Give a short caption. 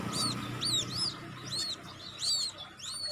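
Newly hatched white-breasted waterhen chicks and a quail chick peeping continuously.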